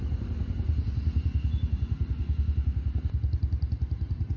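An engine running steadily, a loud low rumble with a fast, even throb.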